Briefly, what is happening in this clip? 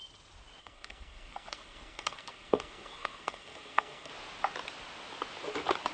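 Footsteps crunching through dry leaves and twigs on a forest floor, a dog's and a person's: irregular sharp crackles and snaps over a steady background hiss.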